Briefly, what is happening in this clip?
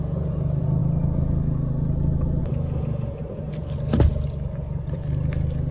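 Car engine running at low speed as the car rolls its tyre over objects, its note rising and falling several times.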